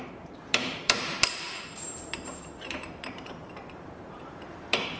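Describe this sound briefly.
Hammer striking a chisel set against the old wheel bearing's inner race on a Kia Sportage front hub held in a vise, driving the race off the hub. Three groups of three sharp metallic blows, each ringing briefly.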